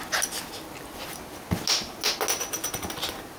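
A cluster of sharp clicks and clacks about one and a half seconds in, lasting over a second, after a single click earlier: a small metal pin badge knocked about in a hand as a small dog lunges and snaps at it.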